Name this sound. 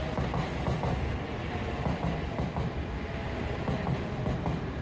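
train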